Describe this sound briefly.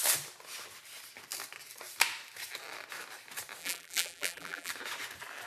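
Cardboard box and its white paper lining being ripped and peeled open by hand: irregular tearing, crinkling and rustling.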